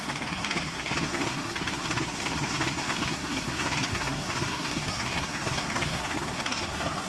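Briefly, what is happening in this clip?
A ship's diesel engine running steadily with a rapid, even knock.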